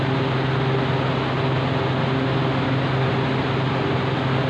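Steady low electrical hum over an even hiss, unchanging throughout: continuous room background noise.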